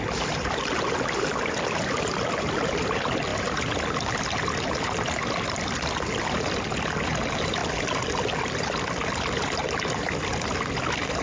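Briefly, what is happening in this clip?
Running water.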